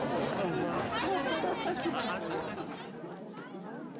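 Several people chatting at once, their voices overlapping with no single clear speaker. About three seconds in, the low background rumble drops away and the chatter gets a little quieter.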